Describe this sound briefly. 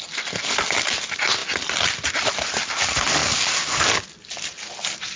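A white paper padded mailer being torn open by hand.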